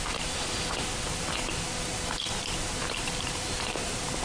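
Close-miked chewing of a dry chestnut pastry: soft, irregular mouth clicks and small crunches.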